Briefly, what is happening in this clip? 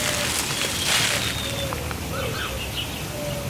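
Songbirds chirping in quick twittering spells.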